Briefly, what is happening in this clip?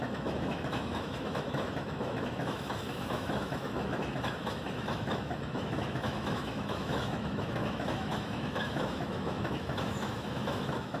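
A freight train of open-top wagons rolling past, a steady rumble of steel wheels on the rails with a clickety-clack over the rail joints.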